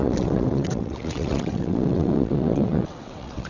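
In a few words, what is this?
wind and water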